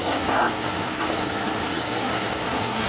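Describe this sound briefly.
Steady low rumble of the lake freighter Walter J. McCarthy Jr. passing close, with the even churning rush of its propeller wash over a constant low hum.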